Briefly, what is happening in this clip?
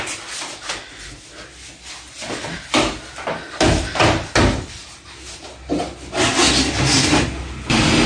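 Plywood wall cabinet knocking and scraping against the wall and ceiling while it is lifted and pushed into position: an irregular string of wooden knocks and thumps.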